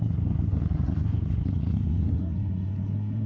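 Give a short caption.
Harley-Davidson Fat Bob's V-twin engine pulling the bike along, heard from the rider's seat with its heavy pulsing beat.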